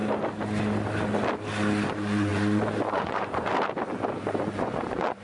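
A de Havilland Canada DHC-6 Twin Otter's turboprop engines running as it rolls along the runway: a steady, low propeller hum, with wind buffeting the microphone.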